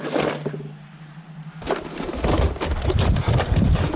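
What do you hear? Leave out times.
Wood being handled while a campfire is laid.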